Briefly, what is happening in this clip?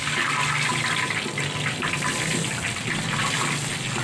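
Stuffed milkfish deep-frying in hot oil in a wok: a steady, dense sizzle full of crackling pops while the fish is turned.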